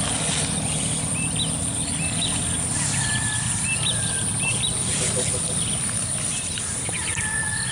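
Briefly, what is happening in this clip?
Whistling ducks calling.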